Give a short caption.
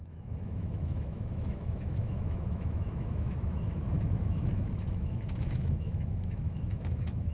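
Steady low engine and road rumble of a school bus under way, heard from inside the cabin, with scattered light rattles.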